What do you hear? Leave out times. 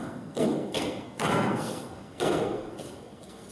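Pencak silat performer's slaps and stamps in a solo routine.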